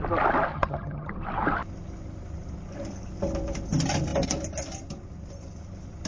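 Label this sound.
fish splashing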